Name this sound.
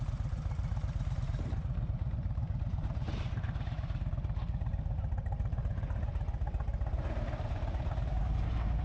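motorcycle engine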